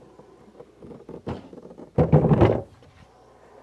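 The top cowling of a Johnson 115 outboard is being handled as it is lifted off the motor and set down. A short knock comes about one and a half seconds in, then a louder scuffing thunk lasting about half a second.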